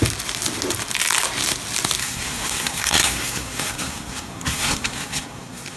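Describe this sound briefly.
Plastic bubble wrap crinkling and rustling as it is handled and peeled off a DVD player, with irregular sharp crackles.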